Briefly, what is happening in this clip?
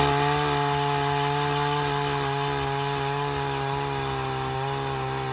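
Gas-powered ice auger boring through lake ice.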